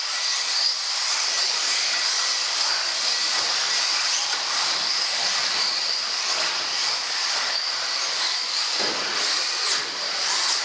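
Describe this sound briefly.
Electric radio-controlled off-road cars running: a steady high-pitched motor whine over a hiss, with brief rises and falls in pitch as the throttle changes.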